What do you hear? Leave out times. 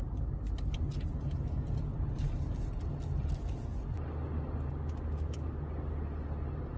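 Steady low rumble of engine and tyre noise inside a moving car's cabin, with a few faint clicks.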